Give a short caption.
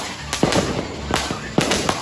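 Consumer aerial fireworks going off in quick succession.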